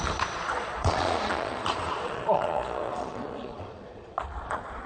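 Table tennis rally: the celluloid-type ball clicking sharply off the bats and the table, a tap roughly every half second to a second, with a pause in the middle of the run of hits.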